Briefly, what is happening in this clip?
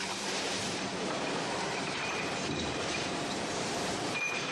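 Automatic billet feeder of an electric forging furnace running: the chain conveyor rattles and steel billets clink against one another and the guides, over a steady factory din.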